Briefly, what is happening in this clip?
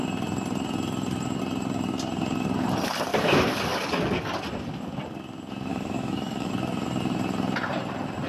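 SANY hydraulic excavator's diesel engine running steadily under load, with repeated loud surges of rock noise as the bucket digs into the stone pile and loose rock falls into the dump truck's steel bed.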